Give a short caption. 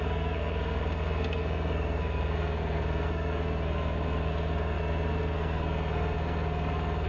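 Diesel engine of a munitions lift truck (bomb loader) running steadily at idle.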